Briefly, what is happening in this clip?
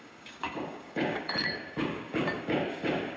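Irregular metallic clanks and clinks of steel press tooling and hub parts as the gearing is pressed out of a John Deere final drive torque hub in a shop press and the tooling is lifted away.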